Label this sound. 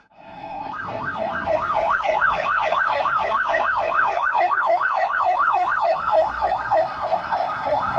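siren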